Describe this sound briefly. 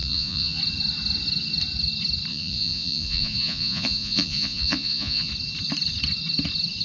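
Steady insect chorus, crickets among them: several high, unbroken trills at different pitches, one of them finely pulsing.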